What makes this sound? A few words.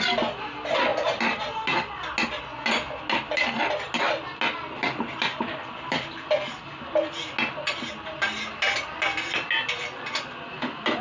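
spatula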